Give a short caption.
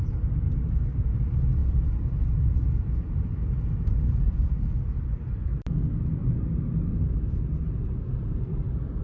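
Steady low road and engine rumble of a car driving at speed, heard from inside the cabin.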